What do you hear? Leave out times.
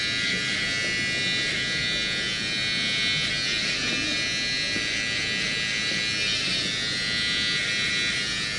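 A steady electric buzz, like a small motor, runs unchanged throughout.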